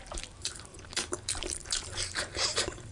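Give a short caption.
Close-miked eating: chewing and wet mouth sounds of rice and chicken curry eaten by hand, with frequent sharp clicks and a few louder bites.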